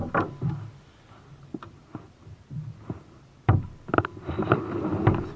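Small waves lapping and slapping against a sea kayak's hull, in irregular splashes and knocks with quieter gaps between.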